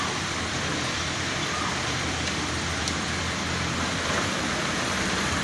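Air cooler fan motor, just rebuilt with a new bush and shaft, running steadily with a low mains hum. It is on a weak 2.5 µF capacitor instead of the usual 4 µF.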